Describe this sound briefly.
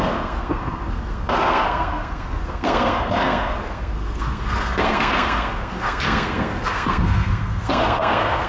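Padel rally: a ball is struck back and forth by solid padel rackets and bounces on the court and off the walls.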